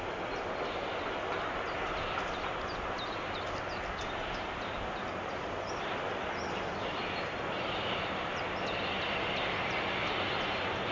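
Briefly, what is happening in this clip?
Class 749 'Bardotka' diesel locomotive approaching from a distance, its engine drone growing steadily louder.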